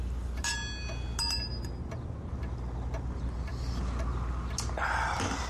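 Two glass champagne flutes clinked together twice in a toast, each clink ringing briefly at a bright pitch. About four and a half seconds in comes a duller knock of glass on a tabletop.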